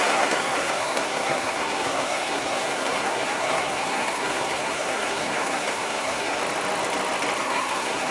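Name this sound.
car engine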